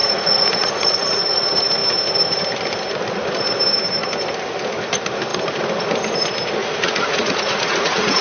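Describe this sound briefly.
Miniature ride-on railway train running along its track.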